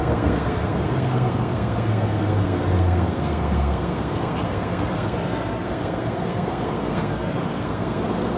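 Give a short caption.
MTR M-Train electric multiple unit running and slowing down.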